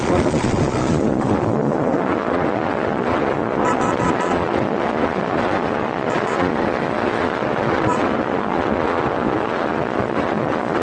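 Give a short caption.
A pack of motorcycles running in close behind a bullock cart at speed.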